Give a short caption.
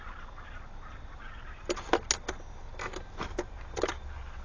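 Scattered clicks and clattering of hard plastic and metal as tools and a plastic impact-wrench case are handled and rummaged through, in short clusters, over a low steady rumble.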